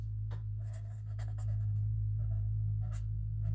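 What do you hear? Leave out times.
The brush tip of a Tombow dual brush pen writing on notebook paper.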